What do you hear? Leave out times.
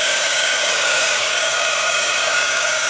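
Craft heat gun running steadily, a loud blowing hiss with a high whine, melting embossing powder on card for heat embossing.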